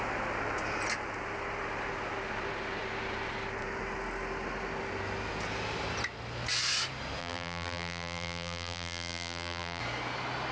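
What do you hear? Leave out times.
Scania P280 fire engine's diesel engine running as it pulls out of the station.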